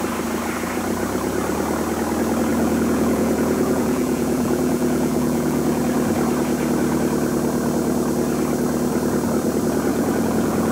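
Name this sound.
engine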